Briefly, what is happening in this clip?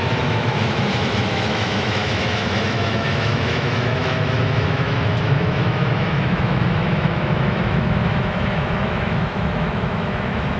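Boeing 777-300ER's twin GE90 turbofans at full takeoff thrust, a loud, steady roar as the jet climbs away overhead.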